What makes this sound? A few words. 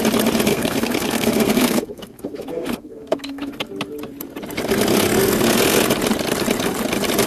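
embroidery machine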